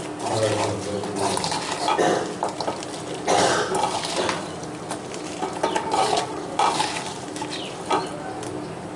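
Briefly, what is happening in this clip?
Sliced spiny gourd being tossed and mixed by hand with turmeric and salt in a stainless steel bowl: irregular wet rustling and squishing, with a few sharper clicks of pieces against the bowl.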